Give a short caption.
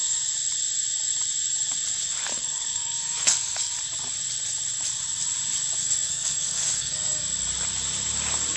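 Steady high-pitched drone of forest insects, unchanging throughout.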